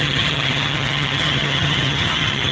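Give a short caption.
Street ambience of road traffic and indistinct voices.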